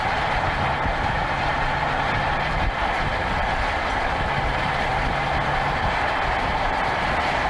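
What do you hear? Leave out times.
A 2022 BMW X4 M's twin-turbo inline-six running as the SUV drives along, over steady road and tyre noise.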